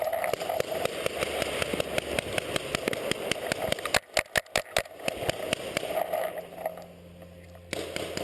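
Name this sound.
rolling wheels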